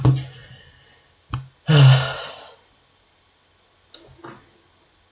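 A few sharp clicks, then a long breathy sigh from a man about one and a half seconds in, followed by two faint clicks.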